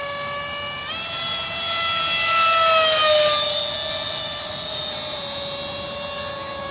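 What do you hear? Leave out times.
Electric ducted-fan whine of a 50 mm EDF radio-control F-22 Raptor jet in flight, its pitch stepping up and down with the throttle.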